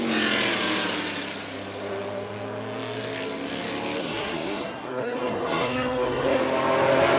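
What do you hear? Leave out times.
Group C prototype race car engines at high revs, the note rising and falling through gear changes.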